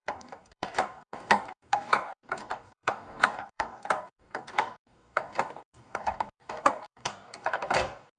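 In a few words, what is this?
plastic container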